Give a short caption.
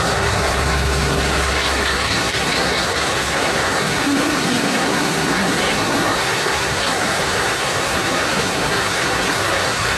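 Curry simmering in a wok, a steady quiet hiss.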